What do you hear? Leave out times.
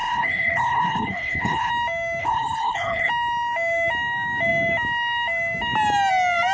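Two emergency sirens.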